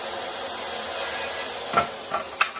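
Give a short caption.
DeWalt corded circular saw starting abruptly and cutting through a wooden board, a steady loud saw noise. It fades away as the cut finishes.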